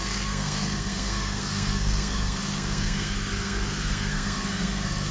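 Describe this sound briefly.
Electric dog clipper fitted with a #4FC blade running steadily as it shaves down a Pomeranian's coat.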